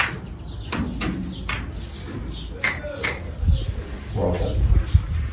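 Snooker balls clicking against each other and knocking off the cushions after a shot: one sharp click under half a second in, then several softer knocks over the next three seconds. Low thumps follow near the end.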